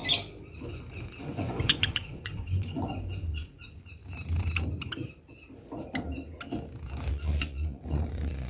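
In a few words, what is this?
Java sparrow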